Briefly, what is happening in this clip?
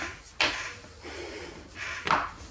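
Rolling pin rolled back and forth over a floured sheet of dough on a granite countertop, flattening it. Four sharp knocks come at uneven intervals as the pin hits the stone.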